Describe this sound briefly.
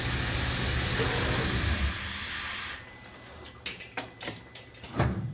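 OmniTurn GT-75 CNC lathe running with its spindle turning and flood coolant spraying.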